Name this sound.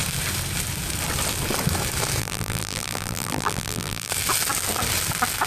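chicken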